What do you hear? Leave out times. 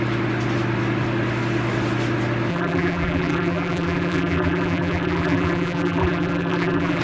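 Steady mechanical hum.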